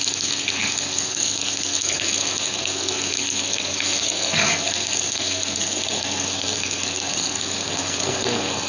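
Sliced onions and green chillies sizzling steadily in hot oil in a frying pan, with a single sharp knock about halfway through.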